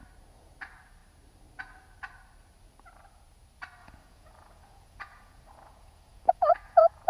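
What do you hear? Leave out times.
Wild turkeys calling: scattered soft clucks and short calls.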